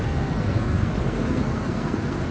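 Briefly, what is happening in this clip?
Mercedes-Benz E 350 e sedan driving at speed: a steady low rumble of engine and tyres on the road, with some wind noise.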